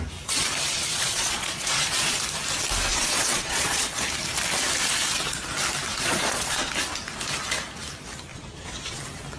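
A burger's paper wrapper crinkling and rustling as hands unwrap it, a dense run of small crackles that starts about half a second in and dies away near the end.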